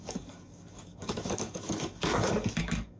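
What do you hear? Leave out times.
Scissors slicing and scraping along packing tape on a cardboard box, with scattered clicks and cardboard rustling.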